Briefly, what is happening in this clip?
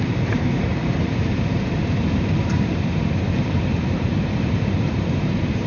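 Jet airliner cabin noise during the descent to landing: a steady low rumble of the turbofan engines and airflow, with a faint high hum above it.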